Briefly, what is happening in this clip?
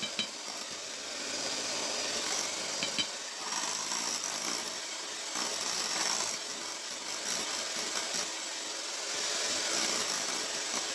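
Electric hand mixer running, its beaters whirring through thick cake batter as mashed squash is beaten in.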